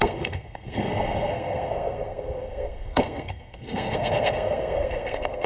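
Two shots from a Sig Sauer 516 Patrol gas-piston AR-15 rifle in 5.56 mm NATO, about three seconds apart, one less than half a second in and one about halfway through.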